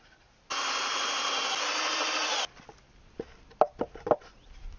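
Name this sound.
hammer and chisel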